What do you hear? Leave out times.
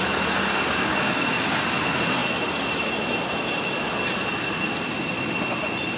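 Steady outdoor ambience: a constant high-pitched drone over a background hiss.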